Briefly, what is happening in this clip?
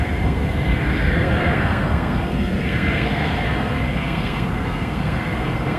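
Boeing C-17A Globemaster III's four Pratt & Whitney F117-PW-100 turbofans at climb-out power just after takeoff.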